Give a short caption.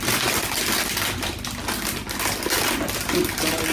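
A marshmallow packet crinkling and rustling as hands dig in to take out marshmallows.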